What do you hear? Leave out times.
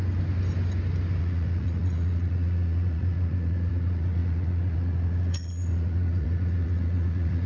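Steady low drone of running machinery aboard a trawler.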